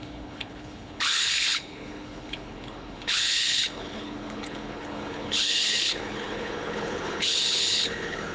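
Cordless drill/driver run in four short bursts about two seconds apart, each spinning up quickly, as it drives the screws of an outboard carburetor. A few light clicks follow near the end.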